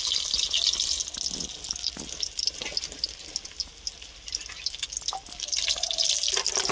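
Samosas deep-frying in hot refined oil in an iron wok: the oil sizzles and crackles, dies down through the middle and picks up again near the end. A few light knocks are heard along the way.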